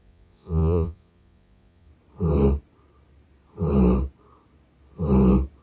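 A sleeping dog snoring: four low snores in a steady rhythm, about one every one and a half seconds.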